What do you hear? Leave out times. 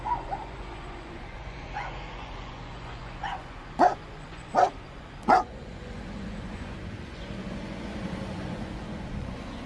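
A dog barking.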